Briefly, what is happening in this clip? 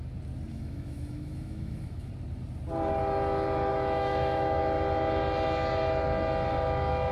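Approaching diesel freight train led by a GE ES44AC locomotive sounding its multi-note air horn.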